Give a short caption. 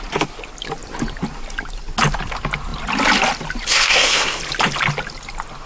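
Fish thrashing in shallow muddy water, splashing in repeated short bursts.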